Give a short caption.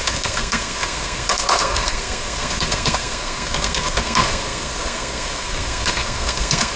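Typing on a computer keyboard: irregular key clicks in short runs with brief pauses between them.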